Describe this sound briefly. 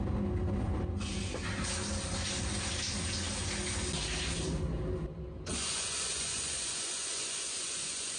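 Water running and spraying in a sleeper train's compact shower room, over the low rumble of the moving train.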